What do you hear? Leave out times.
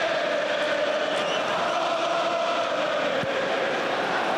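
Football stadium crowd, a steady roar of many voices with a drawn-out wavering tone running through it.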